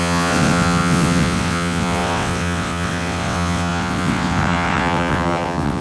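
Road traffic on a city street: a vehicle's engine hums for about the first two seconds, over a steady wash of passing tyre and traffic noise.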